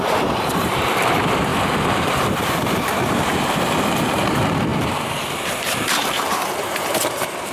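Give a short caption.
Skateboard wheels rolling on concrete.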